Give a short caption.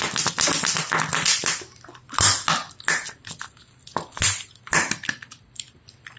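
Shiny printed wrapper being peeled and torn off a Kinder Joy-style chocolate surprise egg.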